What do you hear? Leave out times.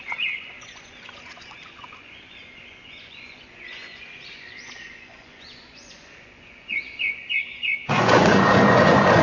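Small birds chirping in repeated short series, with scattered splashes and sloshing of muddy water as a plastic toy is handled in a puddle.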